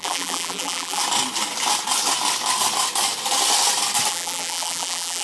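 A child's plastic popper push-car being pushed along carpet, its balls clattering against the plastic dome in a dense, continuous run of rapid clicks.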